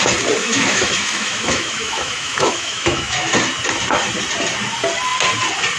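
Wooden spatula stirring chicken curry in a nonstick wok, with irregular scrapes and light knocks against the pan and a sharper knock about three and a half seconds in, over a steady sizzle of the simmering curry.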